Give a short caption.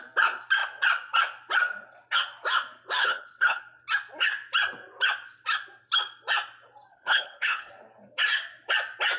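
Miniature pinscher puppies barking angrily in a squabble over a bone.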